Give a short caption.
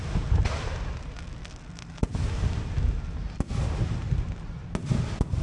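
Aerial firework shells bursting overhead: about six sharp bangs, unevenly spaced, over a continuous low rumble.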